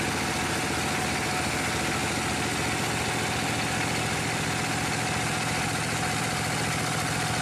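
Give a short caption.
Sawmill machinery running steadily: the stationary engine that drives a large band saw makes a constant, loud mechanical drone with a steady hum.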